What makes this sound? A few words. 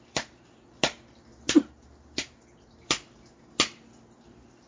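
plant stems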